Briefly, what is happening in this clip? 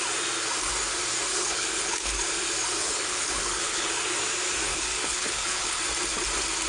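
RigidBot 3D printer running a print: a steady fan hiss and the whir of stepper motors as the print head moves.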